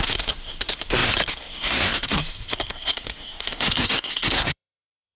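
Harsh, crackling static with rapid clicks from a racing drone's onboard FPV feed as its video signal breaks up. It cuts off suddenly about three-quarters of the way through.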